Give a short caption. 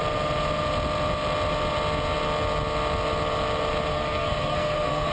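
Skywalker RC plane's electric motor and propeller running steadily in flight with a steady rush of air, heard from the plane's onboard camera.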